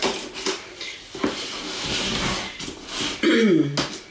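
Scissors cutting into the packing tape on a cardboard box: a few sharp snips and clicks, then a longer rasping slice through the tape. Near the end a short throat clearing.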